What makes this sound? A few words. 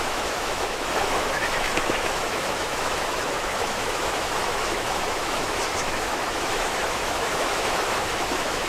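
river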